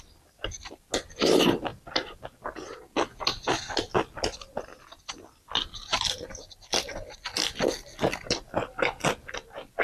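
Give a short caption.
Close-miked chewing of a mouthful of fried pork, rice and greens: an irregular run of short, crisp crunches and crackles as the food is bitten and chewed.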